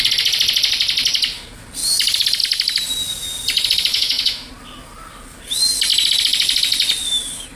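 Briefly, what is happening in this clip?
Bar-winged prinia (ciblek) singing at full intensity, 'ngebren'.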